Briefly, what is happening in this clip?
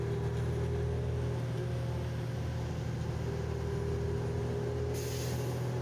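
Cummins ISL 8.9-litre diesel and Allison automatic transmission of a 2007 New Flyer D40LF transit bus, heard from inside the bus as it drives. The engine's pitch climbs slowly and changes in steps several times.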